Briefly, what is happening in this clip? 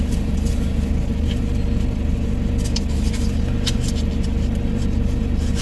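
Steady low hum of a car idling, heard from inside the cabin, with scattered light taps of raindrops on the car.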